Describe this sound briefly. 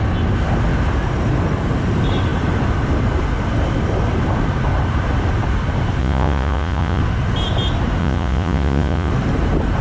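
Steady rush of wind and road noise on a GoPro carried on a moving two-wheeler, a dense low rumble with engine and traffic noise mixed in.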